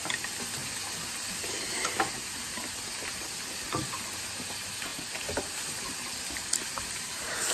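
Food frying in a pan with a steady sizzle, with a few light clicks scattered through it.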